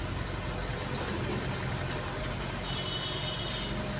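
Excavator's diesel engine running steadily, heard from inside the cab while the boom and bucket work. A brief high-pitched tone lasts about a second, starting about three seconds in.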